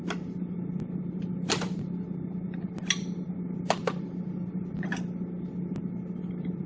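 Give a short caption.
Scattered metallic clinks and knocks as a motorcycle's rear axle is slid out and the rear wheel is worked free of the swingarm.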